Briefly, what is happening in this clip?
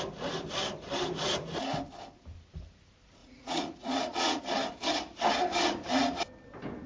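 Hand bow saw cutting through an old wooden plank.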